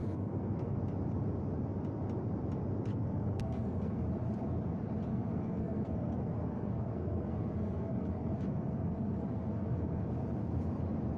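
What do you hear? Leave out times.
Steady low drone of an airliner in flight, heard from inside its crew rest compartment: engine and airflow noise, with a few faint clicks.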